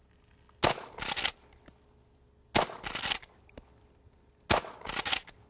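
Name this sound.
rifle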